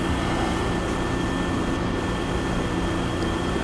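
Steady low machine hum with a light hiss, unchanging throughout, with no knocks or clicks.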